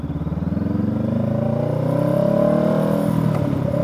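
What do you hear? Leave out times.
Honda Rebel 500's parallel-twin engine idling steadily with an even pulse.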